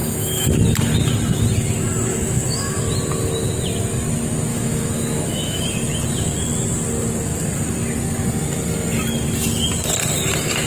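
Outdoor swamp ambience: a steady high-pitched drone with brief bird chirps now and then, over a low wind rumble on the microphone. A thump about half a second in and a few faint clicks from handling.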